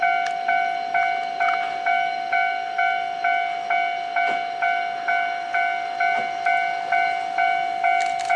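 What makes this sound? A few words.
crossing bell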